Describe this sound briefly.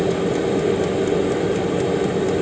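Tower 4.3-litre air fryer running.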